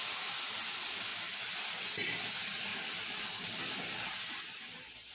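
Sheera (semolina pudding) sizzling loudly in a pan on a gas stove while being stirred. The hiss starts suddenly and fades away near the end. A spoon knocks once on the pan about two seconds in.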